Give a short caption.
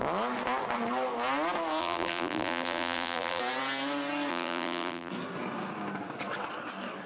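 Racing cars climbing a hill-climb road one after another, their engines revving up and dropping back at each gearshift as they pass.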